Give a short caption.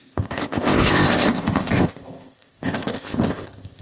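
Knife cutting and tearing through packing tape and cardboard on a shipping box, in a series of short scraping strokes with brief pauses between.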